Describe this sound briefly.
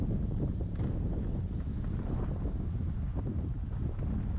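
A vehicle driving along a gravel forest road: steady engine and tyre rumble, with wind buffeting the microphone.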